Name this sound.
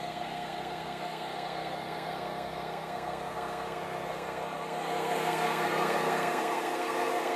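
engine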